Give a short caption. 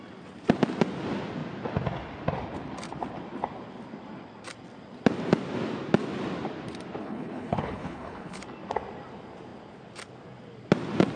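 Aerial firework shells bursting overhead.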